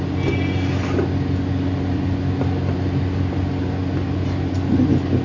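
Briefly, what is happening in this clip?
Steady low mechanical hum throughout, with a few faint short scrapes and taps from a knife cutting a dried raw-mango candy sheet along the rim of a glass plate and peeling it free.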